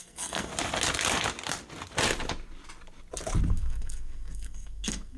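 Crisp chips crunching as they are bitten and chewed, with the crinkle of the plastic chip bag; a low rumble of handling noise comes in about three seconds in.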